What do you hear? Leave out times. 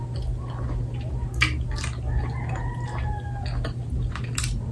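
Close-up chewing of soft, sticky Filipino rice cakes (puto and kutsinta), with many small wet mouth clicks and smacks, over a steady low hum.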